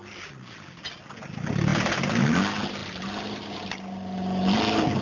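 Air impact wrench and the running engine of a Volkswagen Scirocco TSI rally car during a pit-stop tyre change: a few clicks, short rising whirrs about one and a half seconds in, then a steady hum that grows louder near the end.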